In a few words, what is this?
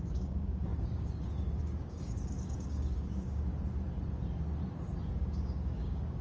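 birdsong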